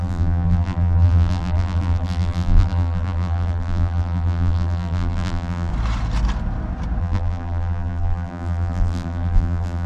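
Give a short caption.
Steady electric car noise: a low rumble under a constant hum of several fixed tones, with scattered light clicks.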